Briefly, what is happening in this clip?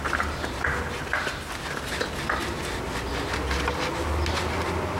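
A few light clicks as the new oil filter is screwed on by hand.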